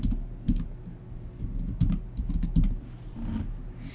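Typing on a computer keyboard: an uneven run of separate keystrokes.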